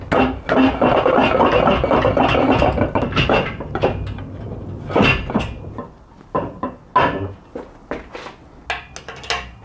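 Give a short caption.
Scattered metallic clinks, knocks and clatter of bolts, tools and aluminium extrusion parts being handled as the frame's bolts are fitted and tightened.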